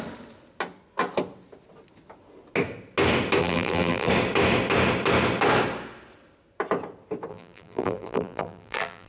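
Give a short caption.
Hammer blows on a cold chisel cutting the steel rivets that hold a window regulator inside a Ford F-150 door, snapping the rivet heads off.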